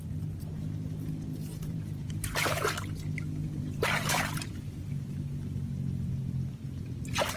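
Bare hands digging into waterlogged mud at a mud crab burrow: three short wet sloshing squelches about two and a half, four, and seven seconds in, over a steady low hum.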